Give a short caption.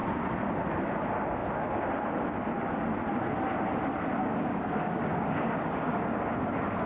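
Jet airliner flying by.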